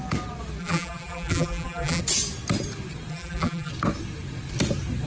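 Long-bladed knife chopping raw meat on a round wooden chopping block: about eleven sharp, slightly irregular strikes, roughly two a second.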